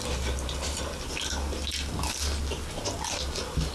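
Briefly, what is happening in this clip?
Close-miked chewing and crunching of a deep-fried samosa's crisp pastry shell, in many short crackles.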